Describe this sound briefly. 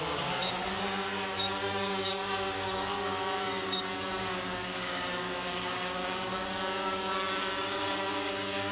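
RC Timer S1100 octacopter's eight electric motors and propellers whirring as it takes off, hovers and climbs. The whir is made of several tones at once, and its pitch sags and rises again as the throttle changes.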